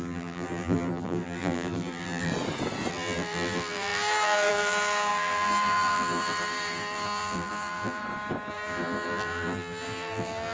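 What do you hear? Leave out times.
Radio-controlled model airplane's engine passing overhead.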